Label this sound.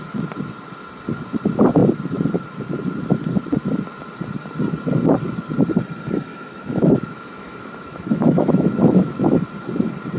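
wind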